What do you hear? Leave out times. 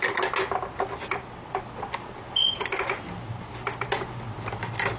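A battery-powered toy drill whirring in a few short bursts as it drives plastic bolts in and out, among sharp clicks and clatter of plastic toy parts being handled.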